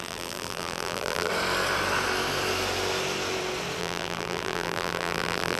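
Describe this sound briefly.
Shark Aero ultralight's Rotax 912 four-cylinder engine and propeller running with a steady drone.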